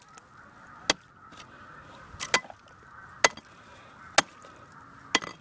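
A rod chopping down at frozen snow and ice to break out a trap set: six sharp knocks, about one a second, one of them a quick double.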